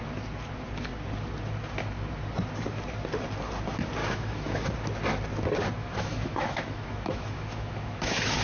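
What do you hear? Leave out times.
Smartwatch packaging handled by hand.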